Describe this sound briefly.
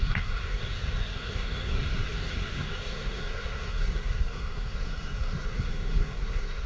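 CAT 938K wheel loader's diesel engine idling steadily with its fan running, with wind buffeting the microphone.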